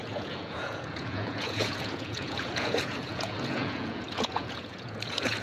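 River water sloshing and lapping right at the microphone as a bather floats on his back in it, with many small splashes and drips.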